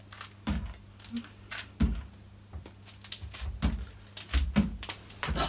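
Elastic bands being stretched and pulled down over a head and hair: irregular rustles and light clicks with several dull thumps.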